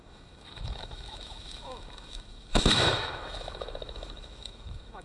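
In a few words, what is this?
shotgun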